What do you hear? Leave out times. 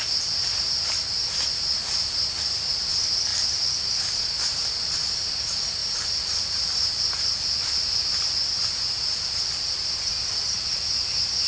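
Steady high-pitched insect chorus, like crickets, with a faint pulsing shimmer.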